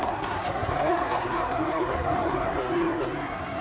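A steady mechanical hum with a few held pitches, fading near the end, under light clinks and scrapes as a strap is worked around the rusty Dana 60 axle tube.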